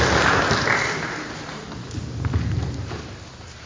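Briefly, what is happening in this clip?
Audience applauding.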